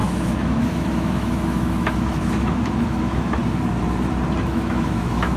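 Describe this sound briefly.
JCB 3DX backhoe loader's diesel engine running steadily while the backhoe digs.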